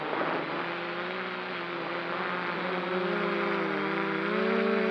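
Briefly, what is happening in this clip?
Quadcopter drone's propellers and motors buzzing steadily in flight. The buzz's pitch wavers up and down as the drone manoeuvres.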